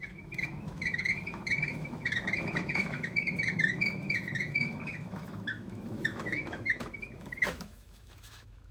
Squeaky mop bucket
wheels, Squeaky, plastic, bucket